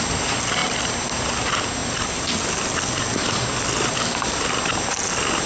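Domestic cat purring faintly right at the camera's microphone, with scattered small clicks and rubbing as it presses against the camera.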